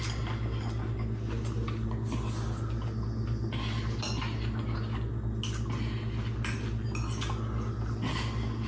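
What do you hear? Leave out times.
Metal fork clinking and scraping on a plate of rice and peas while food is scooped up, a scatter of short sharp clicks at irregular intervals over a steady low hum.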